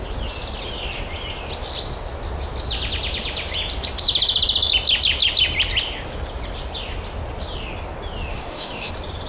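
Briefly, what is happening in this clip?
Birds singing: a stream of short chirps and quick falling notes.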